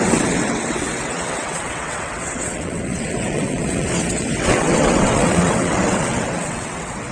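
Sea surf breaking and washing up a pebble beach, a steady rush of water that swells and eases as the waves come in.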